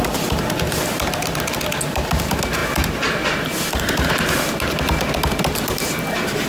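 Typing on a laptop keyboard: irregular keystroke clicks, with a few sharper taps among them.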